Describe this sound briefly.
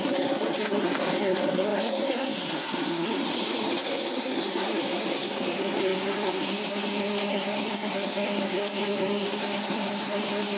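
Engine of an Ajax Fiori Argo 2000 self-loading concrete mixer running steadily.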